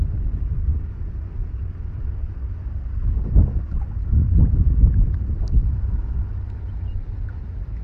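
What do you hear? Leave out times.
Wind buffeting the microphone in gusts.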